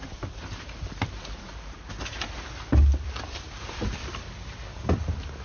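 Irregular knocks and thuds of someone climbing a wooden ladder, with one heavy thump about two and a half seconds in.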